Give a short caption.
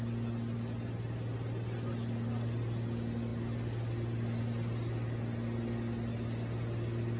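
Propeller-driven light aircraft's engine and propeller droning steadily in cruise, heard from inside the cockpit, with a throbbing overtone over the hum.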